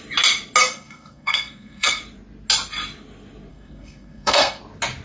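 A utensil knocking and scraping against the inside of a glass mixing bowl while the last of the quiche filling is scraped out: about eight sharp clinks at irregular spacing, the loudest a little before the end.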